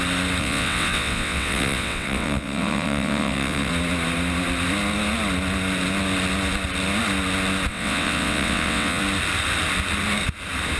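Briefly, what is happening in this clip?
Honda CRF250R's single-cylinder four-stroke engine at full race pace, revving up and dropping back again and again as the rider works the throttle and gears. A constant rushing noise runs under it, and several sharp knocks break in along the way.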